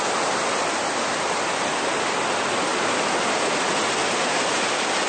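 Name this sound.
surf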